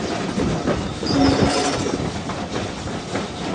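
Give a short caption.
Steam locomotive running, heard from the side of its cab, with wheels clattering over rail joints and the steady noise of the moving train.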